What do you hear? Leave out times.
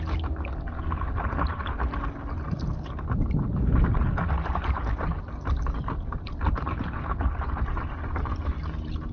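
Water splashing and trickling against the hull of a paddleboard under way, over a steady low rumble.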